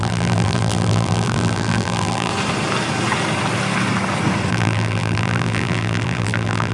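Vehicle engine running steadily, a low even hum with no change in pitch.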